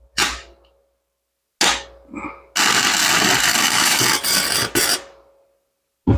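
Wire-feed welder's arc crackling steadily for about two and a half seconds as a weld is run on a steel motor-mount bracket, then cutting off. Two short sharp bursts come before it.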